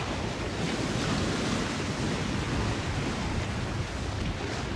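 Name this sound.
wind and sea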